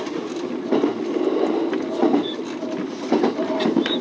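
Local electric train running, heard from inside the driver's cab: a steady rumble of wheels on rail, with a few sharp clicks as the wheels pass over rail joints and points on the approach to a station.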